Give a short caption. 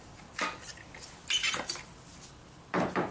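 Scattered sharp plastic and metal clicks and knocks as the ignition coils and their connectors are unplugged and lifted off a 2012 Honda Civic's four-cylinder engine.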